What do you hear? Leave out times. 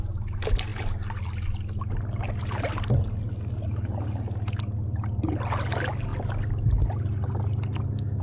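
Kayak paddling.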